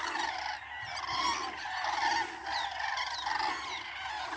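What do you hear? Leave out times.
A large flock of common cranes calling, with many calls overlapping in a continuous chorus.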